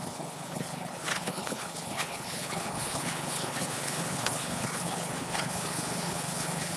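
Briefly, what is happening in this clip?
Hunter pony cantering on grass: soft hoofbeats over steady outdoor noise.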